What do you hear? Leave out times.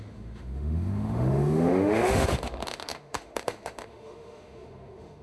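BMW performance car accelerating hard.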